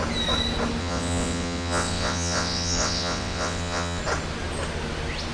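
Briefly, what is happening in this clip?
Male blue bird-of-paradise calling while it hangs upside down in courtship display: a low steady hum.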